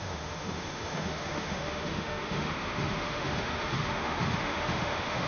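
A Nordjyske Jernbaner Alstom Coradia LINT diesel multiple unit running in along the platform, its engine and running noise a steady rumble that grows slowly louder as it comes close.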